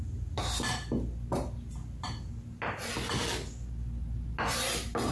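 Santoku-style kitchen knife blade scraping diced tomato across a wooden cutting board and onto a plate. A series of short scrapes, with a longer sweep about two and a half seconds in and the loudest strokes near the end.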